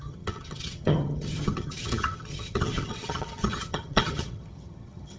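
A red onion being cut by hand with a knife over an aluminium cooking pot: a series of irregular short cuts and clinks, with pieces falling into the pot.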